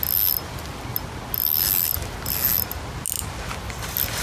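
Fishing reel clicking in several short spells as a hooked carp is played in.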